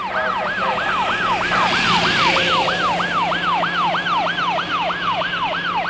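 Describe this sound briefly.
Emergency vehicle siren in a fast yelp.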